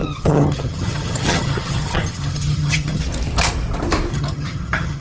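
Doors being opened and pushed through: a loud thump about half a second in, then several sharp clicks and knocks from a mesh screen door, over a steady low background hum.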